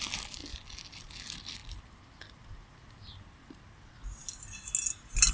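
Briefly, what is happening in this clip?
Hard, half-popped popcorn kernels clicking and rattling against a stainless steel bowl as it is handled.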